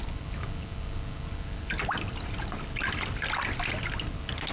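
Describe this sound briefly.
Water splashing and dripping in a few short strokes over a low steady rumble.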